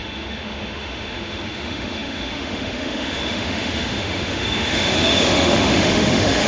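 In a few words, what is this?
jet engine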